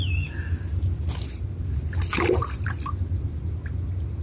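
A small splash in the water about halfway through, as a released carp goes back in, with faint sloshing around it.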